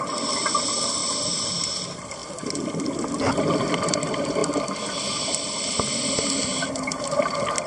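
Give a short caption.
Scuba diver breathing through a regulator underwater.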